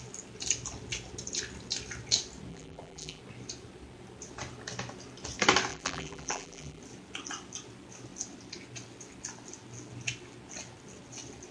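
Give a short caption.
A person eating soup: chewing, with scattered sharp clicks and smacks, over a faint steady hum.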